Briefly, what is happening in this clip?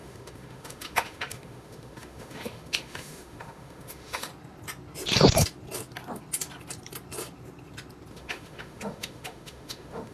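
Someone eating at a table: irregular chewing and small clicks of utensils.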